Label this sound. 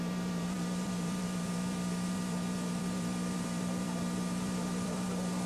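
electrical hum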